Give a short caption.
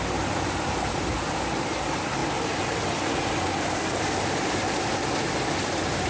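Steady outdoor background noise, an even rushing hiss like wind or distant running water, with a low wavering rumble.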